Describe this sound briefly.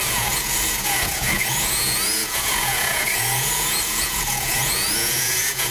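RC touring cars racing on a track, their motors whining up and down in pitch over and over as they accelerate and slow through the corners, with several cars heard at once over a steady rushing noise from the car carrying the camera.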